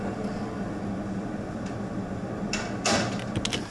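Wooden office door swinging shut on its overhead closer, latching with a sharp clack about three seconds in, followed by a couple of small clicks, over a steady low room hum.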